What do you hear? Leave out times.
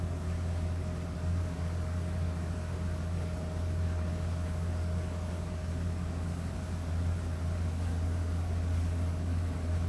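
Fleming motor yacht's diesel engines running steadily underway, a continuous low drone heard from inside the helm station.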